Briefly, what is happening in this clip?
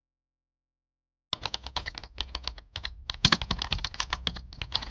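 Rapid clicking of typing on a computer keyboard, in several runs broken by brief pauses.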